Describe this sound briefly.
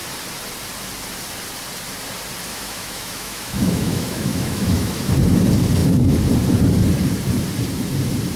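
Heavy rain hissing steadily.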